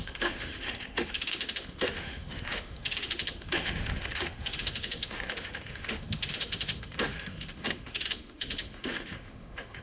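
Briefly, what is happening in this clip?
Ratchet of a hand come-along winch clicking in uneven runs as its handle is cranked back and forth, drawing up a chain and strap to pull a racked wall back toward plumb.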